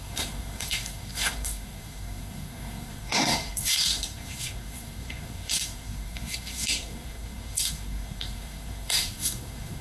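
Clear slime squeezed from a plastic piping bag onto a dish of slime, giving scattered sharp pops and crackles, the loudest about three and a half seconds in and again about nine seconds in.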